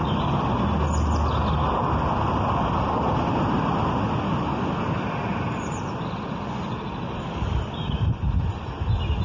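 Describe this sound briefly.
Birds singing, with many short chirps and a sheep bleating now and then, over a steady background noise.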